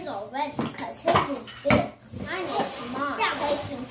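Young children talking indistinctly, with two sharp clacks about one and a half and two seconds in, typical of large plastic building blocks knocking together or onto the table.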